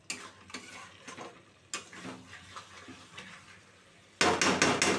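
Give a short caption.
Flat steel spatula stirring and scraping chicken and onions in a metal kadai.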